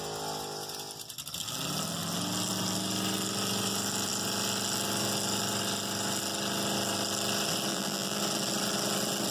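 Yellow 1979 Chevrolet Malibu drag car's engine coming down off the revs as its burnout ends, dipping briefly, then picking back up to a steady note as the car creeps forward to stage. The note wavers briefly about seven and a half seconds in.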